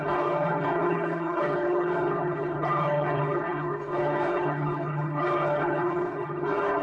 Gembloux, Belgique - Gembloux bells
The Gembloux belfry bells, ringed all together by Emmanuel Delsaute.